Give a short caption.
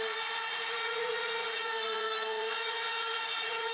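Router with a straight cutter running at full speed while cutting a groove in melamine-faced chipboard, a steady whine that holds its pitch.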